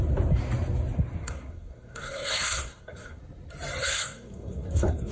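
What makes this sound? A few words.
frying chicken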